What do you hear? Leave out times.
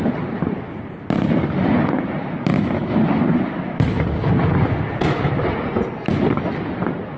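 Aerial firework shells bursting in a fast barrage.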